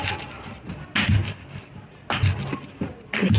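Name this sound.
rolling pin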